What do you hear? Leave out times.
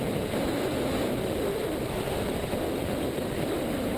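Ski-Doo snowmobile running at speed along a snow trail, the engine mixed with track and wind noise.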